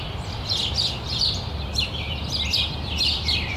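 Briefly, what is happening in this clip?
Birds chirping, a rapid run of short high chirps repeating many times, over a faint low hum.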